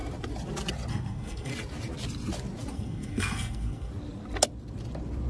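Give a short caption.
Plastic wiring connector and ABS sensor cable being handled and pressed into place in a car's wheel well: soft rustling and small clicks.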